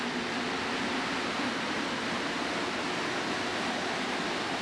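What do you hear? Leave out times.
Steady rushing noise of a rubber-tyred Montreal Metro train moving along the station platform.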